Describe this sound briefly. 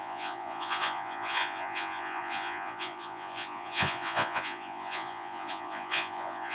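A Lux Pendulete pendulum clock ticking steadily while a small precision driver unscrews the bolts of its back cover. A few sharper clicks from the metal tool stand out over the ticking, along with a steady background hum.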